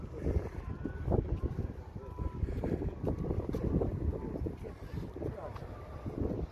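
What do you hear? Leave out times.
Wind buffeting the microphone in an uneven, rumbling rush, with faint voices in the background.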